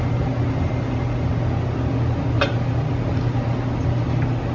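A person drinking a glass of water down in one go, over a steady low hum; one sharp click about two and a half seconds in.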